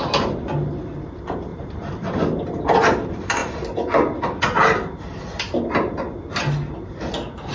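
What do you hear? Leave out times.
Screw clamps being cranked tight on a 1970 Ford Mustang's rear frame rail, with the unibody sheet metal creaking in short, irregular bursts as the body shifts back into line with the rail.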